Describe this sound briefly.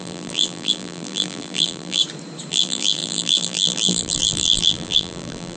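Small songbirds chirping in rapid runs of short, high chirps, with pauses between the runs.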